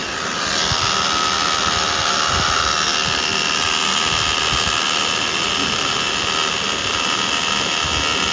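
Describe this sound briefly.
Tattoo machine buzzing steadily as its needle lines the outline of a band tattoo on skin.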